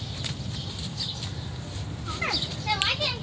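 Children's voices at play, with a short cluster of high calls and cries in the last second or so.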